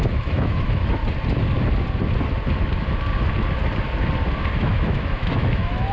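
Wind buffeting the microphone of a bike-mounted camera while a mountain bike rolls at speed, its tyres crackling over the trail surface in a steady, rumbling rush.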